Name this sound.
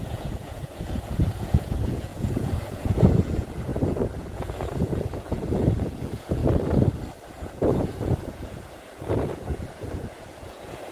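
wind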